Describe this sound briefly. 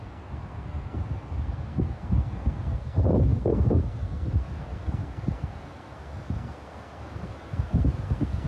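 Wind buffeting the microphone in gusts over a steady faint rush.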